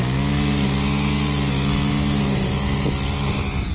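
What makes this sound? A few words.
small engine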